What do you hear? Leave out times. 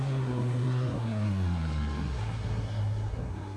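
Jet ski engine running at speed over the rush of water spray and wind.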